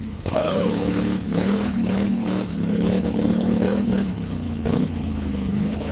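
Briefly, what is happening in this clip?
Polaris Scrambler 4x4 quad's engine at race pace, revving up and dropping back again and again as the rider accelerates and backs off between turns. Knocks and rattles of the machine over rough ground run through it.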